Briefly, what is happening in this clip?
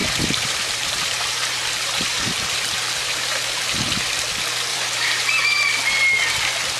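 A steady rushing hiss like running water, over a low steady hum.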